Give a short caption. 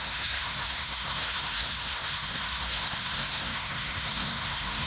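Water under mains pressure spraying in a fine jet from a burst supply pipe behind an outdoor hose faucet: a steady, high hiss that starts suddenly a moment in.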